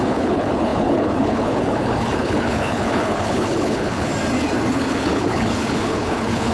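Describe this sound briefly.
Double-stack container cars of a CSX intermodal freight train rolling past, a steady loud rumble of steel wheels on rail with a repeated clatter as the wheels cross the rail joints.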